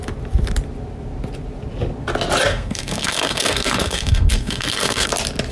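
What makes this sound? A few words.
foil wrapper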